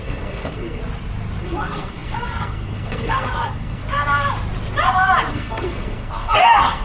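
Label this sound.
children's voices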